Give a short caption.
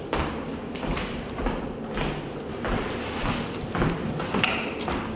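Irregular footsteps and handling knocks as someone walks a handheld camera through empty rooms.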